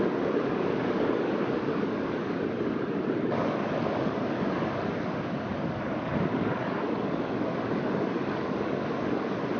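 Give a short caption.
Ocean surf breaking and washing up the sand.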